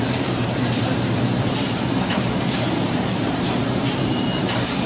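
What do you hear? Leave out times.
Latex glove-coating machine running: a steady mechanical hum with occasional light clicks as its chain conveyor carries the glove formers through the dip tank.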